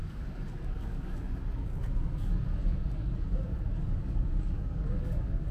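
Wind buffeting the microphone, a steady, unevenly fluttering low rumble, with a faint hum of city traffic beneath it.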